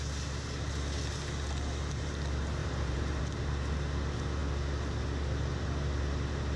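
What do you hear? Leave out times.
Engine of an Altec grapple saw boom truck running steadily at a constant speed while the boom works.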